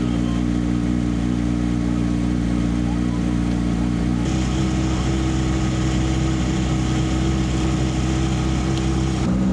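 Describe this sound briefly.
Race car engines running steadily, with the sound changing abruptly a few times.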